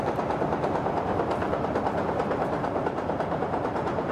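Sany SY215 hydraulic excavator running with a steady engine and hydraulic noise while its basic functions are worked through on its first run after filling with hydraulic oil, the oil being spread through the system.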